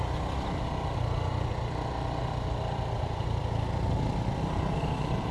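Motorbike engine running steadily while riding along at an even pace, with a low rumble and no change in pace.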